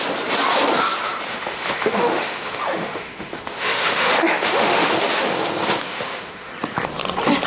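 Rustling and scraping handling noise from a phone camera being carried and moved about, with a few sharp knocks near the end.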